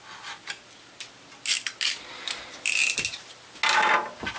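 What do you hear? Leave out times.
A cutting knife drawn through foam core board along a straight edge: a long, steady scraping stroke.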